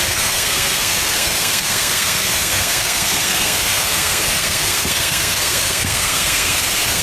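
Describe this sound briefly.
Small waterfall pouring over rock into a pool: a steady, even rush of falling and splashing water.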